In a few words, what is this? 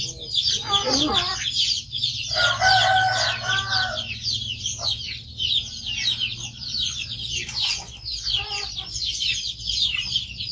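rooster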